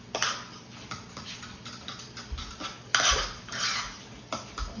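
Kitchen utensils and dishes handled on a counter: irregular light clinks and knocks of spoons and bowls, with a few brief scuffs and some low thumps.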